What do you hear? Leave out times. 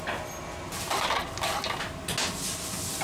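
Eggs and sugar being stirred by hand in a stainless steel bowl, the utensil clicking rapidly against the metal.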